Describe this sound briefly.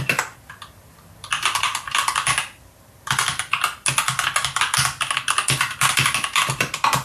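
Typing on a Keychron K2 mechanical keyboard with red linear switches and an aluminium frame: quick runs of key clatter broken by short pauses.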